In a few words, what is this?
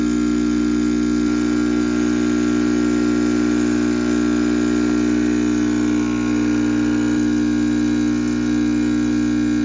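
espresso machine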